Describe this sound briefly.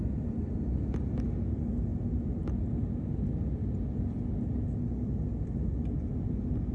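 Steady, loud rumble of a jet airliner's engines and airflow heard inside the cabin, with faint steady engine hum tones running through it.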